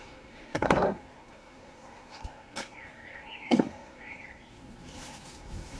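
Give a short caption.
Watermelon being cut and handled on a wooden table.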